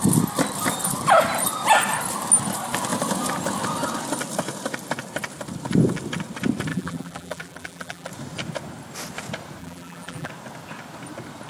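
Dogs' paws and a skateboard's wheels rolling and clicking on a concrete sidewalk, a quick patter fading as the dog-drawn skateboard moves away. Two short high cries stand out about one and a half seconds in.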